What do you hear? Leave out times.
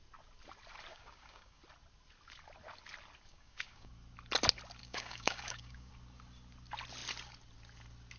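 Scattered soft rustles and steps through wet grass and mud.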